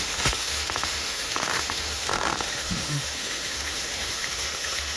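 Chicken pieces frying in hot oil in a steel wok: a steady sizzle with a few small pops.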